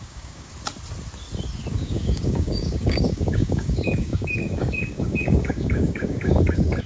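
A small songbird calling in a series of short, repeated high notes over close, irregular rustling and crackling that gets louder about one and a half seconds in.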